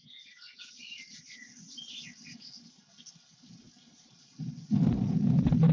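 Recorded ambient soundscape from the deepfocus.io website played through computer speakers: birds chirping over a faint hiss of rain, then, about four and a half seconds in, a loud rumble of thunder swells up and carries on to the end.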